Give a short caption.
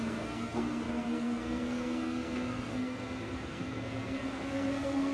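JR East 211 series electric multiple unit pulling out and picking up speed, its motor and gear whine rising slowly in pitch over the steady rumble of the wheels on the rails.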